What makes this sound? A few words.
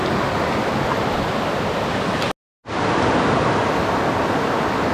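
river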